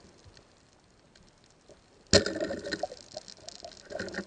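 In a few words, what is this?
underwater water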